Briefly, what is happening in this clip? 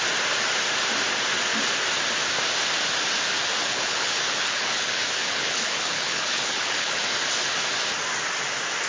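Steady rain falling: an even hiss with a few faint ticks of single drops.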